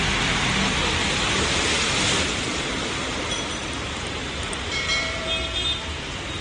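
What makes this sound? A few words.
rain and traffic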